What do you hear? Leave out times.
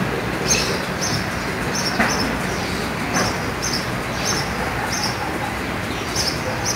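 A small bird chirping over and over in short, high chirps, repeated steadily over faint outdoor background noise.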